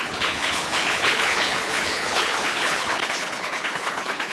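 Audience applauding, many hands clapping together; it starts abruptly and fades a little toward the end.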